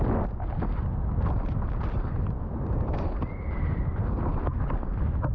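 Downhill mountain bike ridden fast down a muddy, rain-soaked track: wind rushing over the helmet camera's microphone, tyres churning through wet mud, and a steady run of knocks and rattles from the bike over bumps, with a brief high tone about three and a half seconds in.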